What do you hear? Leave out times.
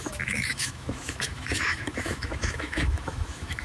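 A pug puppy's faint scuffling and snuffling as it noses at a pug statue on concrete: many short, scattered scratchy ticks.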